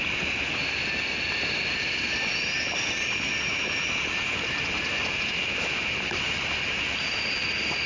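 Steady high-pitched insect chorus, with thin higher tones that step up in pitch now and then. A single sharp click about six seconds in.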